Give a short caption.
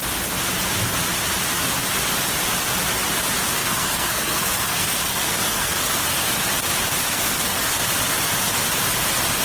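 Heavy rain pouring steadily onto pool water and wet paving.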